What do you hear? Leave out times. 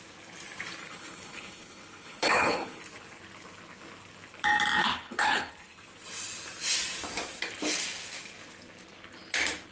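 Metal utensil clanking against a steel pressure cooker pot.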